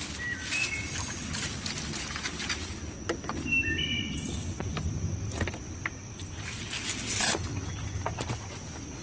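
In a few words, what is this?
rooster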